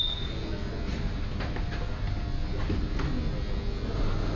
(binaural) walking around one of the floors. the space is filled with sound of buzzing fluorescent lamps. very dense grid of imposing buzz. there is no place on the floor where you can escape it. wonder if the employees notice it and if it bothers them.
Madrid, Spain, 30 November 2014